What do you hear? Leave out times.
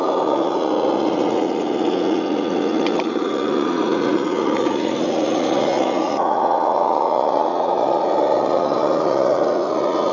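Radio-controlled crawler truck's electric motor and geared drivetrain whining steadily as it drives.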